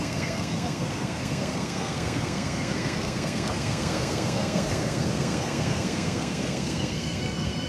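Steady, even rushing background noise on a beach, heaviest in the low range, with faint thin high tones above it.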